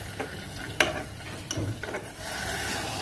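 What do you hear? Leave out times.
Jalebi sizzling as they fry in hot oil in a kadhai, with a metal utensil scraping and stirring in the pan.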